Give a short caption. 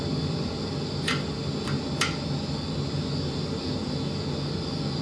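Scattered sharp metallic clicks and clinks, some in pairs and short bunches, from a socket ratchet and steel tools tightening the cam timing-gear bolts on a Ford flathead V8 block.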